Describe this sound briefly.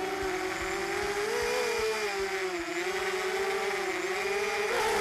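Motors of a small FPV quadcopter whining in flight, the pitch rising and falling as the throttle changes.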